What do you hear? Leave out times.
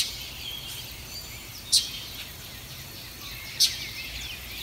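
Several birds chirping and calling at once.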